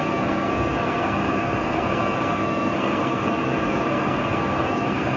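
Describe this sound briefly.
Steady mechanical hum of workshop machinery, several fixed tones at an even level.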